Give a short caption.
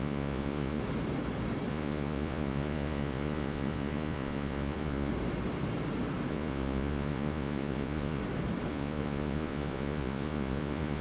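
Steady running noise of a standing LIRR M3 electric multiple-unit train, a constant hum and rush with faint high whines coming and going over it.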